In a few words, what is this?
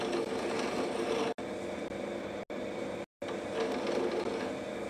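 machine tool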